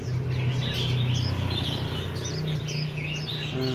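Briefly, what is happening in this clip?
Many birds chirping in quick, overlapping high twitters, with a low steady hum underneath.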